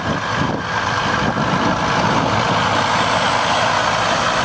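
Laden semi-truck creeping toward the listener over dirt, its engine and tyres a steady noise that grows gradually louder as it approaches.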